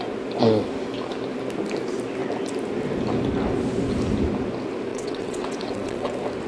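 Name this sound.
eating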